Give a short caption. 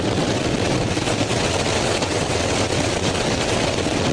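Harley-Davidson Night Train's V-twin engine running steadily while riding at speed, mixed with wind rushing over the helmet-mounted microphone.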